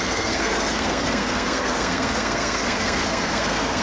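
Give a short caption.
Irish Coast Guard search-and-rescue helicopter hovering close overhead: a loud, steady din of rotor and engine noise that does not let up.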